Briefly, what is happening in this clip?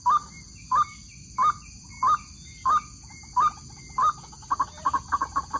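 White-breasted waterhen calls.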